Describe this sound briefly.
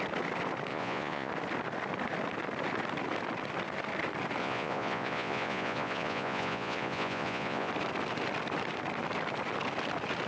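Steady rushing wind and road noise from a vehicle driving along a road, even throughout, with no engine note or other event standing out.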